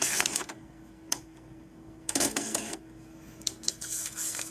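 Bixolon SRP-275II dot-matrix receipt printer running its self-test printout: rapid printhead chatter that stops within the first second. After a click, another short burst of printing comes about halfway through, then a couple of clicks near the end, over a faint steady hum.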